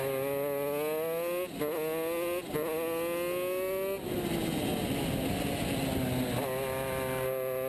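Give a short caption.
Shifter kart engine running hard on track, its pitch climbing under acceleration and broken several times by sudden brief drops as it shifts up through the gears.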